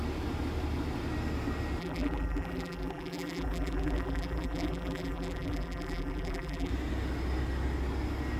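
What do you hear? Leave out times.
Truck engine running with road noise, heard from inside the cab while driving slowly in traffic: a steady low rumble that swells and eases a little.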